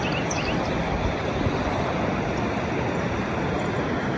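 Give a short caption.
Steady rush of flowing river water, with a few faint, short, high bird chirps.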